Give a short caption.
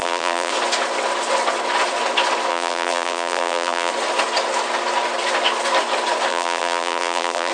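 Light rain shower, with individual drops pattering and ticking on surfaces over a steady soft hiss.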